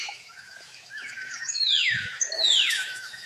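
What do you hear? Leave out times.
Many short, high-pitched animal calls, each falling steeply in pitch, repeated in irregular runs throughout, with a few sharp clicks.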